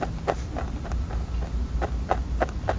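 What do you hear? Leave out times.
European rabbit crunching and chewing dry feed pellets.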